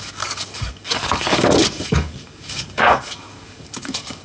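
Paper and card being handled: a few short rustles and scrapes of cardstock, the longest about halfway through and a sharp one a little later.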